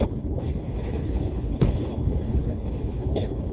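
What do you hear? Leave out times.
A woman's heavy breathing as she lies limp after a seizure, over a steady low rumble. A few soft clicks come through.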